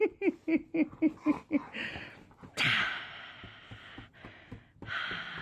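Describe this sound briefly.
An American Pit Bull huffing and snorting in breathy puffs while being rubbed.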